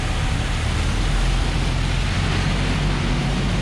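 Traffic on a wet city street: a nearby vehicle's engine running with a steady low rumble, under an even hiss of tyres and light rain.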